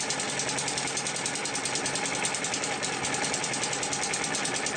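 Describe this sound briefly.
Eachine ET1 (M90) model hit-and-miss gas engine running steadily with a fast, even run of strokes while it belt-drives a 12 volt DC motor used as a generator to light an LED bulb.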